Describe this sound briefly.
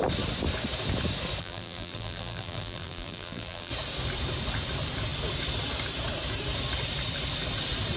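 Steady hiss of steam escaping from a standing steam locomotive, with a low rumble beneath.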